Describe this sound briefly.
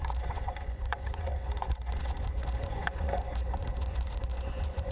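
Riding a forest trail at night, heard from a GoPro mounted on the bike: a continuous heavy low rumble of rolling and wind buffeting, a steady hum, and frequent small clicks and rattles from the bumpy ground.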